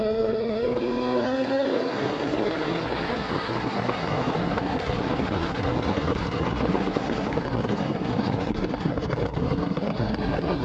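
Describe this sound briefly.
Onboard sound of a 2006 Honda CBR1000RR Fireblade's inline-four engine at track speed, the note climbing in long sweeps as it accelerates through the gears and dropping as it slows for corners, under heavy wind rush.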